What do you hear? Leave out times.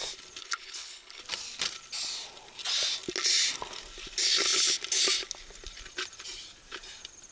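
Short bursts of scratching and rustling with a few sharp clicks: beetles crawling and clambering over one another inside a clay pot.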